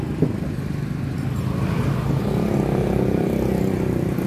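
City street traffic of motorbikes and cars, a steady engine rumble. From about two seconds in, one engine grows louder as it comes closer. A short knock about half a second in.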